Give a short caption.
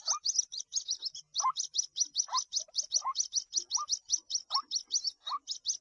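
White-breasted waterhen chicks calling for their parent.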